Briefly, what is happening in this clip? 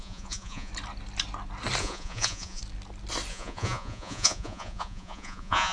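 Close mouth sounds of biting into and chewing a whole spicy cooked octopus: irregular wet clicks and smacks.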